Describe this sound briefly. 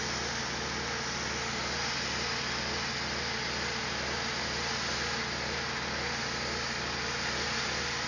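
Pressure washer running steadily: the small engine's constant drone under the hiss of the high-pressure water jet spraying a wall.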